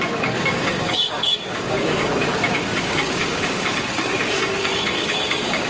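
Steady roadside noise of running vehicle engines, with rapid light ticking and a brief high tone a little over a second in.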